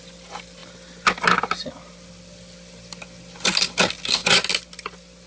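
Plastic ice scraper scraping and knocking against built-up frost and plastic ice-cube trays in a mini-fridge freezer compartment. There is a short bout of scratchy strokes about a second in, and a louder rasping cluster around three and a half seconds in.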